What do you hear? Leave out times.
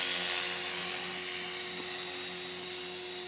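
Align T-Rex 450 PRO electric RC helicopter spooling up.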